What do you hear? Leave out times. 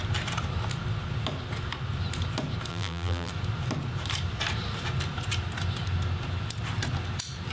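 Scattered small clicks and taps of a screwdriver on small laptop screws and of metal and plastic parts being handled, over a steady low hum.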